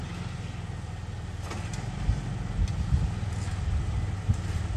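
Jeep Wrangler engine running at a low, steady rumble as it crawls up a rock slope, with a few scattered knocks from the tyres and rocks.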